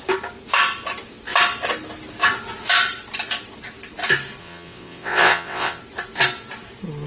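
A magnet pickup tool on a long metal rod clinking and scraping against the metal inside of an ESKA 7 hp outboard motor as it is fished around for a chain dropped in the tank opening. There are about nine sharp, irregular metallic clinks, some with a brief ring.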